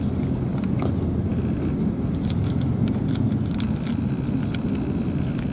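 Two cats chewing food from small plastic dishes, heard as small irregular clicks and smacks, over a steady low background rumble.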